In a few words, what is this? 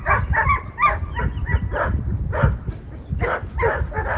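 dog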